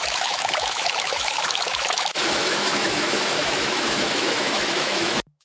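Running water trickling and splashing over stone, a steady rushing. There is a brief break about two seconds in, and it cuts off abruptly near the end.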